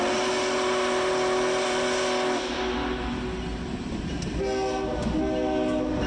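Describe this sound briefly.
A train's multi-note chime signal sounds in several blasts: a faint one.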